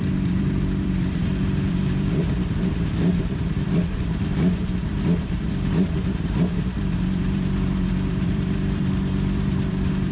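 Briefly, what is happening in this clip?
Motorcycle engine running steadily while riding, a constant drone.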